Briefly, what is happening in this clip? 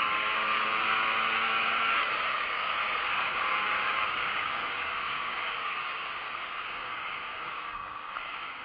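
Yamaha DT 125 R two-stroke single-cylinder engine with a Doma Racing aftermarket exhaust, accelerating hard through the gears: the pitch climbs again and again, dropping back at each upshift.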